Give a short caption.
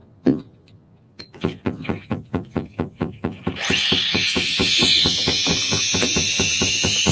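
KitchenAid Artisan espresso machine steaming milk through its steam wand.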